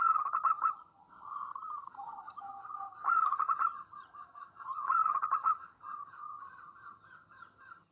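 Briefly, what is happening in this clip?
Zebra dove (perkutut) singing: about a dozen phrases of rapid, staccato pulsed cooing.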